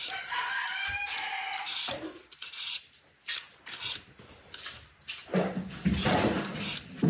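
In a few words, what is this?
rooster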